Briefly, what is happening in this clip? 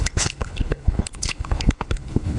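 Close-up crunchy chewing and biting of food: a dense run of irregular sharp crunches with soft low thumps.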